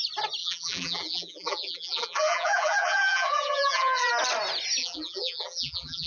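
A crowd of week-and-a-half-old chicks peeping without a break. A rooster crows once in the middle, for about two and a half seconds. There are a couple of sharp knocks near the start.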